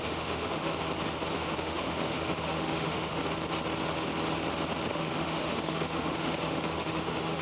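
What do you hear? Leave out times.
Small propeller airplane's piston engine and propeller droning steadily in cruise flight, heard from inside the cabin: an even hum at one unchanging pitch.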